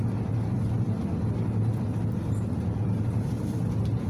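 Cabin sound of a PAZ 4234-04 bus on the move: its YaMZ-53423 four-cylinder diesel engine runs steadily, with a low hum under an even road and body rumble.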